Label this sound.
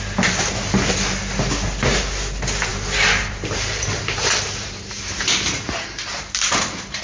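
footsteps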